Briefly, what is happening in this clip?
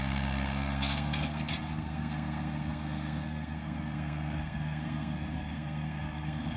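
Ford TW25 tractor's straight-piped six-cylinder turbo diesel running steadily under load, pulling a four-furrow plough through the field.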